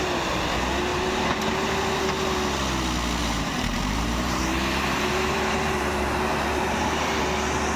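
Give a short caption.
JCB backhoe loader's diesel engine running loud while loading sand.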